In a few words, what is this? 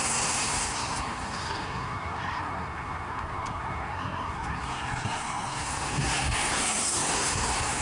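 RC car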